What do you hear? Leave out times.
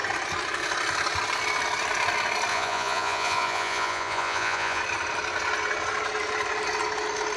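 Model trains running on the layout.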